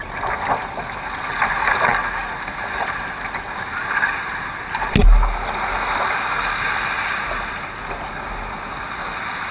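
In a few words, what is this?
kayak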